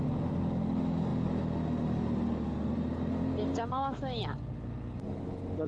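Honda CB1300SB inline-four motorcycle engine running steadily under way, with road and wind noise; about four seconds in the engine note changes and gets a little quieter.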